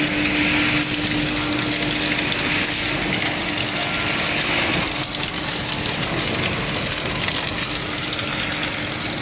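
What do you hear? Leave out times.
Corn curl extrusion line running.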